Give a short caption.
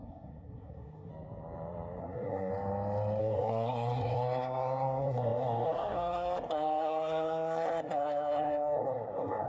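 Race car engine heard from trackside, revving up through the gears with a sudden drop in pitch at each upshift, backing off and falling in pitch.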